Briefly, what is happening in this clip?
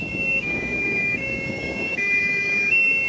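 Old fire engines driving past sounding two-tone sirens (the German "tatütata").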